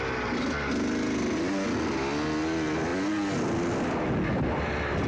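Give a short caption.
Suzuki RM125's two-stroke single-cylinder engine under way, loud, its pitch climbing and dropping back again and again as the bike revs up and changes speed.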